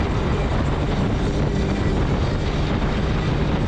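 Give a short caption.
Steady wind and road rush on a Honda Gold Wing F6B touring motorcycle at highway speed.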